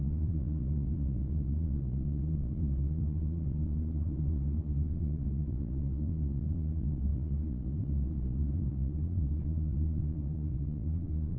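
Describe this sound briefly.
Steady low rumble of a Boeing 767-300ER's engines and airflow heard inside the passenger cabin on landing approach with the flaps extended.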